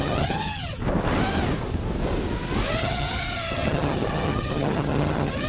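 FPV freestyle quadcopter's brushless motors whining, the pitch swinging up and down with the throttle, over wind rushing past the onboard camera. Near the end the sound drops away briefly as the throttle is chopped, then the motors spin back up.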